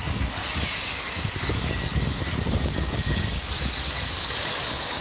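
Airbus A340's four jet engines on final approach, passing low overhead: a steady rushing roar with a thin high engine whine. Wind buffets the microphone.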